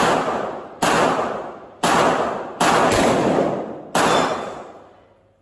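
Desert Eagle pistol fired six times, each shot about a second apart except two in quick succession near the middle. Each report rings on with a long echo.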